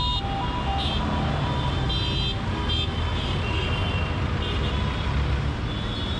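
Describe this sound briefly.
Busy road traffic: engines running steadily.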